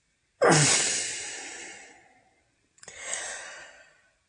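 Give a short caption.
A man sighing heavily.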